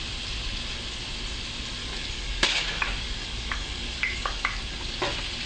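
Chopped onions sizzling steadily in hot oil in a pot while minced garlic is added: a sharp knock about two seconds in, then several light taps as a wooden spoon scrapes the garlic out of a small glass bowl.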